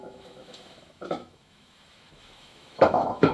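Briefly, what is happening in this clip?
Kitchen clatter: about seven sharp knocks of dishes, pans or utensils being handled and set down.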